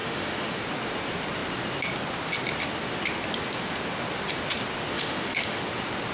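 Light clicks and taps as a metal Graflex lightsaber hilt is handled and turned over in the hands: about half a dozen short clicks from about one and a half seconds in, over a steady faint hiss.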